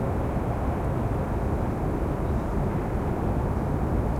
S-Bahn Berlin - train passing by in distance, arriving in station
Train passing by in ca 15m distance, arriving in a station to the far right of the stereo field, departing from there.
arrive, depart, train-station, announcement, railway, train, departing, departure, S-Bahn, platform, railway-station, arrival, rail, trains, Berlin, arriving